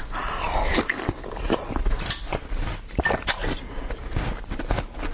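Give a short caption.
Close-miked biting and chewing of a block of basil-seed ice: a dense run of sharp, irregular cracks and crunches as the ice breaks between the teeth.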